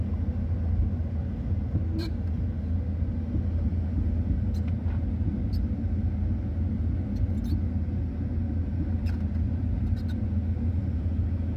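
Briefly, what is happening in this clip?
Hydraulic excavator's diesel engine running under load, heard from inside the cab as a deep, steady rumble with scattered sharp clicks and knocks.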